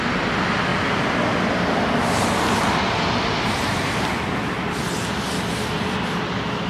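Airbus A350's Rolls-Royce Trent XWB turbofan engines running steadily at low thrust as the airliner rolls slowly along the runway.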